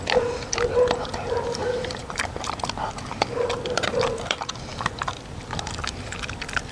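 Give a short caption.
Kelpie–German Shepherd mix dog chewing and licking up the last of her raw food from a glass bowl: wet lapping and mouth sounds with many small clicks of teeth and tongue against the glass.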